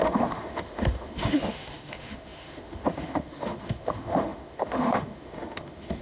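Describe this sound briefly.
Irregular plastic clicks, clacks and knocks from a toy garbage truck and a toy garbage can being handled, the truck's orange lifting arm working the can.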